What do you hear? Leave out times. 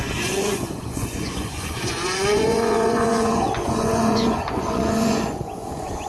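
Electric motor and 22x10 propeller of an Extreme Flight Extra 300 RC plane holding a hover, powered by an XPWR 40cc-class motor on a 12-cell battery.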